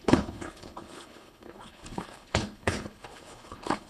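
A cardboard box being handled and opened, with a few sharp knocks and rustling as plastic-wrapped clear organizers are pulled out of it.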